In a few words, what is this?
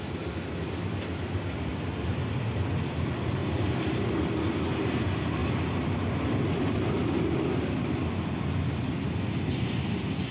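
tram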